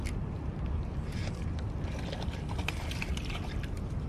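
Steady low wind rumble on the microphone with scattered light clicks while a hooked fish is fought on a baitcasting rod and reel.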